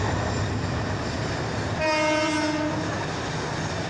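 A train horn sounds one steady note for just under a second, about halfway through. Underneath runs the steady noise of the moving train, heard from on top of it.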